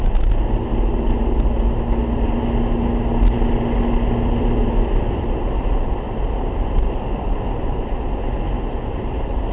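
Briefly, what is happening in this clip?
Car driving in traffic, heard from inside the cabin: a steady low engine and road rumble.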